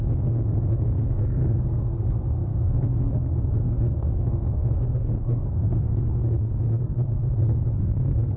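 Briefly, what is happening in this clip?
Steady low rumble of outdoor background noise with a faint high-pitched whine, unchanging throughout; no clear bird call stands out.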